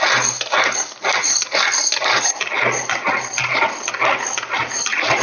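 Pigeon pull-cord hand chopper being worked: the cord is pulled about twice a second, each pull spinning the blades in the plastic bowl to chop half a raw potato.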